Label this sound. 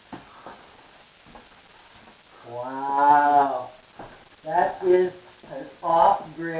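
voice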